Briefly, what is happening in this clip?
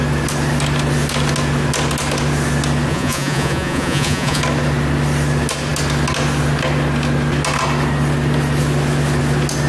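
Small socket ratchet clicking in short irregular runs while it tightens a half-inch nylock nut onto the seat spring's mounting bolt, over a steady low hum.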